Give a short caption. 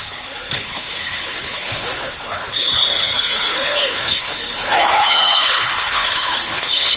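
Volleyball being played in a large gym: overlapping voices of players and spectators, three sharp slaps of the ball being hit, and a few short high squeaks.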